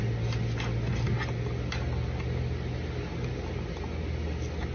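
A steady low electrical hum, with a few faint clicks and taps of objects being handled on a workbench.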